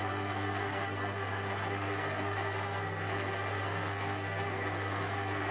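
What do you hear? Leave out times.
Electric-motor drive of a chain-driven profile pipe bender running steadily with an even electric hum, turning the rollers as a steel profile tube is rolled into an arc.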